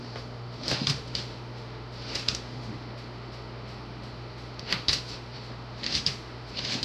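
A small dog's claws clicking and scrabbling on a hardwood floor in about five short bursts as it darts after a laser dot, over a steady low hum.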